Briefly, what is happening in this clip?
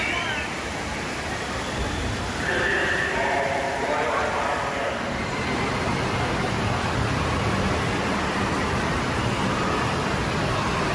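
Steady rush of running and splashing water in an indoor water park hall, under a din of children's voices and crowd chatter.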